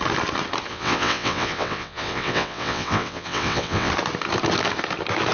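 Mailing bag crinkling and rustling as a hand rummages inside it and shifts it about, in a steady run of irregular crackles.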